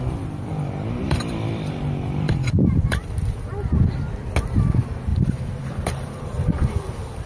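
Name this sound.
knocking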